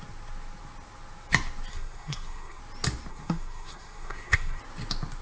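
Batteries being pressed and seated into the tight battery bay of a Koopor Primus 300W vape mod: several small, sharp clicks and knocks spaced out over a few seconds.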